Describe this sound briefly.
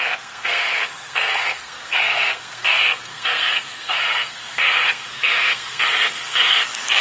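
Lionel MPC-era O scale steam locomotive running on the layout.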